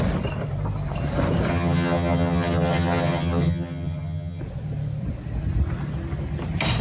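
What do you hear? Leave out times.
Jeep Wrangler engines running at low speed with surges of revving as they crawl over rock ledges, a steady low drone under the whole stretch.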